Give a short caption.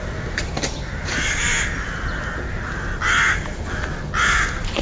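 A bird calling repeatedly, about five short harsh calls, with a few sharp clicks in between.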